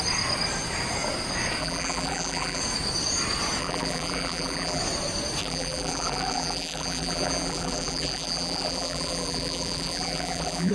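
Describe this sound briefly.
Steady chorus of forest insects.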